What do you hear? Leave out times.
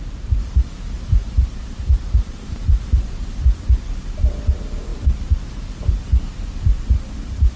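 Heartbeat heard through a stethoscope: steady, regular low thuds with a muffled quality.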